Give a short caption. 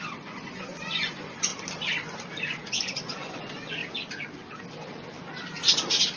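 A flock of budgerigars chirping and chattering.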